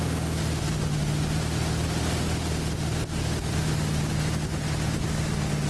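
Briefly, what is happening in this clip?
Tow boat's engine running steadily at pulling speed, over a constant rush of wind and water.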